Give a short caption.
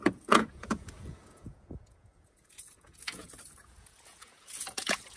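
Scattered knocks and clatter of fishing gear being handled on a plastic sit-on-top kayak.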